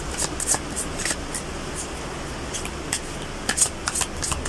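A deck of tarot cards shuffled by hand: faint sliding and flicking of the cards, with scattered soft ticks that come thicker near the end.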